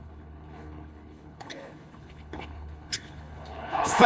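Tennis ball struck by racquets, a few sharp pops about a second apart, the loudest near the end, over a hushed stadium and a low steady hum. A crowd roar breaks out right at the end.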